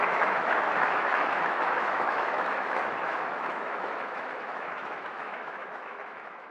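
Crowd applauding, slowly fading away over the last few seconds.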